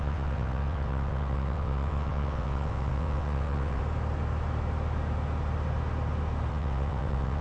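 Single-engine light aircraft's engine and propeller running steadily in flight, heard from inside the cabin as a constant low drone with a steady hum beneath it.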